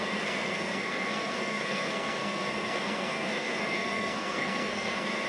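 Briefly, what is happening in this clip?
Cam grinder running steadily, a constant hum with a faint steady whine from the spinning grinding wheel and its drive. The wheel is turning without cutting while the lobe is measured heel to toe.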